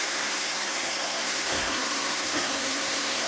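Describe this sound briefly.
iRobot Roomba robot vacuum running, a steady whirring hiss from its vacuum motor and brushes on a tiled floor, with one sharp knock late on.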